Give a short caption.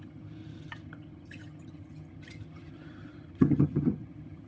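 Wine glasses and bottles being handled on a table: light clicks and taps.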